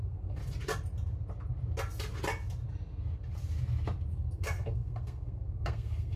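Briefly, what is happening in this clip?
Steel dishes and utensils clinking and knocking as they are put away on a kitchen counter.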